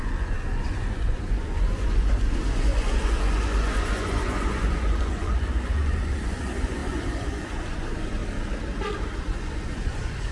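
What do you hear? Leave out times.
Street traffic: car and truck engines running and passing, over a steady low rumble.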